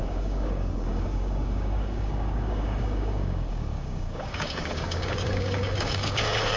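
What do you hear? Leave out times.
Motorboat engine running, with wind rumbling on the microphone.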